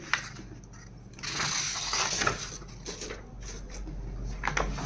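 Handling noise: a plastic breadboard and the sheet of paper under it being shifted across a desk, rustling and scraping, with a light click just after the start and a few more near the end.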